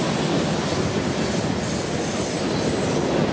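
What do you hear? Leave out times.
Freight cars rolling past close by: a steady rumble and rattle of steel wheels on the rail.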